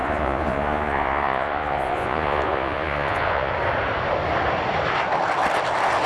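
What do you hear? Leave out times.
Military jet aircraft flying past at low altitude.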